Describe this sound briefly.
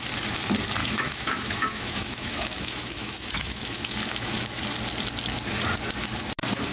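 Chicken pieces with garlic, onion and ginger sizzling in hot oil in a pan, stirred and scraped about with a spatula.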